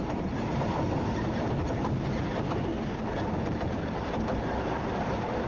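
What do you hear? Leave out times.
Narrow-gauge Ffestiniog Railway train running along the line: a steady, loud rumble of carriage wheels on the rails, with a faint high squeal coming and going.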